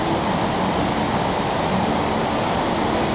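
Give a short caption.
Waterfall pouring over rock ledges into churning rapids.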